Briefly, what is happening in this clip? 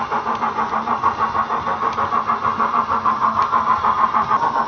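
Hornby BR Standard Class 9F 2-10-0 model steam locomotive's DCC sound decoder (Wheeltappers sound file) playing steam exhaust chuffs through the model's small speaker as it runs, a quick, even beat.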